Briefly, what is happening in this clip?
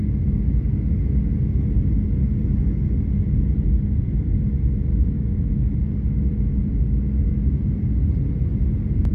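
Steady airliner cabin noise during the descent to land.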